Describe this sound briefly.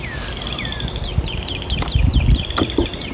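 Birds singing outdoors.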